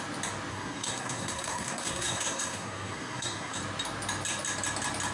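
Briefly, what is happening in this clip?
A utensil beating egg-and-cheese carbonara mixture in a glass, clicking rapidly against the glass in runs with short pauses, as the mixture is loosened with pasta cooking water.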